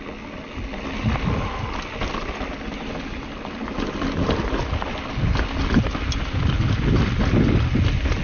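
Wind buffeting the microphone of a mountain bike descending a dirt trail, mixed with the knobby tyres crunching over loose dirt and small clicks and rattles from the bike. The rumble gets steadily louder over the second half.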